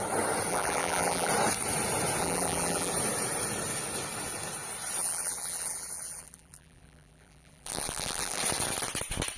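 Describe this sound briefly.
Diwali firecrackers going off.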